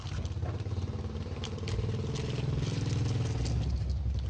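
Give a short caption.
Cardboard box and plastic packaging handled by hand.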